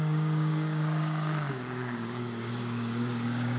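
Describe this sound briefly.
Pickup truck engine running hard under full load while pulling a weight-transfer sled, held at a steady high pitch.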